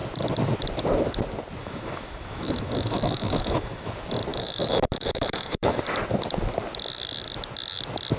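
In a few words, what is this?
fishing reel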